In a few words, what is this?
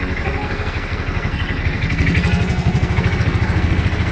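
vehicle engine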